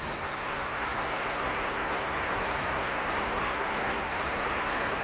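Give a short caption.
A last piano note dies away.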